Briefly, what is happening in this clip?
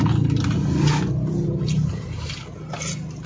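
Plastic spoon scraping and clicking against a plastic bag of food, with the bag crinkling as it is handled.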